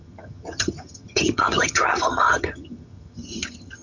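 A man whispering or murmuring softly for about a second in the middle, after a small click; the rest is quiet room tone.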